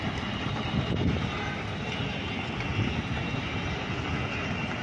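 Steady outdoor rumble of distant city traffic, with a couple of short low thumps about a second in.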